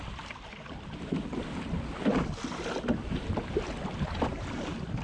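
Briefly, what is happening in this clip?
Wind buffeting the microphone over water lapping at a kayak's hull, with scattered knocks and clicks of fishing gear being handled.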